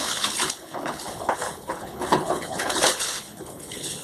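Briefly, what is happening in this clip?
Hands rustling and crunching in a mealworm-rearing box of bran and cardboard.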